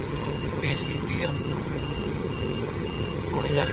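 Mahindra Scorpio cabin at highway speed: steady road and engine rumble, with a dashboard warning chime beeping about twice a second.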